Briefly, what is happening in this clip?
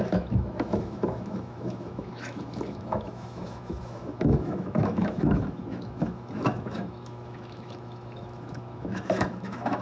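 Tap water running from a kitchen faucet into a plastic container as it is rinsed, with splashing and plastic knocks and clunks in several bursts separated by quieter pauses. A steady low hum lies underneath.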